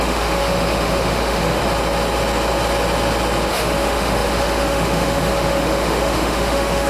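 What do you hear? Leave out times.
Case backhoe's diesel engine running steadily while the hoe bucket pushes a corrugated plastic pipe into place, with a whine on top that breaks off and returns several times.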